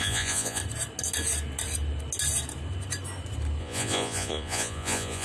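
A spoon scraping and clinking against a stainless-steel mesh strainer in quick, irregular strokes, working agar-agar syrup through the sieve to strain out undissolved lumps.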